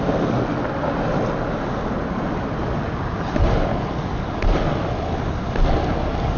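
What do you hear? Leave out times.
Longboard wheels rolling on asphalt with a steady rumble, with wind on the microphone.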